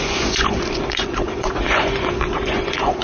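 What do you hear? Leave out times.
Close-up chewing and biting of salmon larb with rice, with wet mouth sounds and scattered sharp clicks of a fork against the bowl and plate. A faint steady hum runs underneath.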